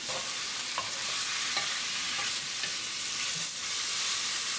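Marinated chicken pieces sizzling in oil in a square nonstick pan over high heat, a steady frying hiss, with a spatula scraping and lightly clicking against the pan as the pieces are stirred.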